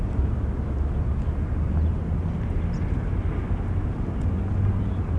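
Outdoor city ambience: a steady low rumble of distant traffic, with no sudden sounds standing out.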